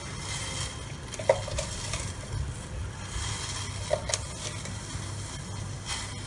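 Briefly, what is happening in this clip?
A spoon clinking sharply against a glass jar and a steel pot a few times as tea powder is spooned into the water, over the steady low rush of a gas burner heating the pot.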